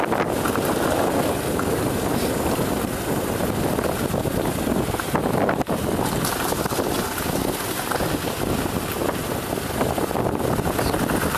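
Wind buffeting the microphone on a moving two-wheeler: a dense, steady, low rush of air and riding noise.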